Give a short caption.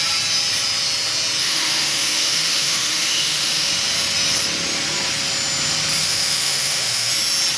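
Small handheld angle grinder with a thin cutting disc running continuously and cutting through stainless steel sheet: a steady motor whine under a loud, hissing cutting noise.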